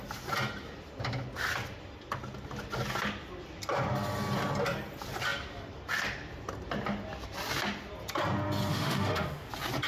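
A motorised core cutter working on cardboard label-roll cores: a mechanical whir comes and goes in stretches of about a second, among repeated sharp knocks and scrapes of the cardboard cores being handled and cut on the spindle.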